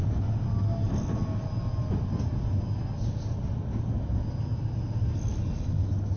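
Moscow tram running along its rails, heard from inside the car: a steady low rumble, with faint thin whines about one to two seconds in that sink slightly in pitch.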